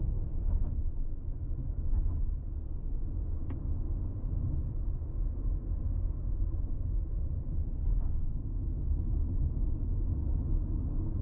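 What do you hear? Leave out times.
Steady rumble and hum of vehicles in a parking garage.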